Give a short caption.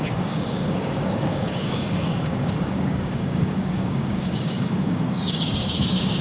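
Birds chirping and singing: many short, sharp high chirps.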